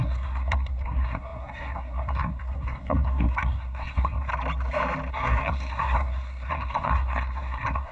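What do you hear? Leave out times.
Water sloshing and splashing against the hull of a small Northeaster Dory sailboat moving through choppy water, with frequent small slaps and knocks, over a steady low rumble.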